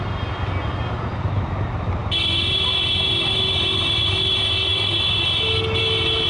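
Motorcycle engine running at low speed under vehicle horns honking; one horn is held in a long continuous blast from about two seconds in, with lower horn notes coming and going over it.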